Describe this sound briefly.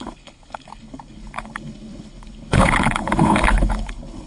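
Underwater sound picked up by a speargun-mounted camera: faint crackling and scattered clicks.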